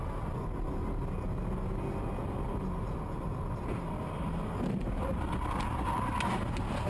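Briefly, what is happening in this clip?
Steady road and engine rumble inside a moving car's cabin.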